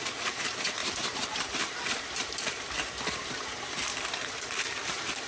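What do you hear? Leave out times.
Chicken and spices frying in hot oil in a cooking pot, a steady sizzle with many small irregular crackles.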